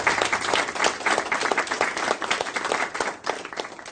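Applause, a dense patter of clapping that fades away over the last second or so.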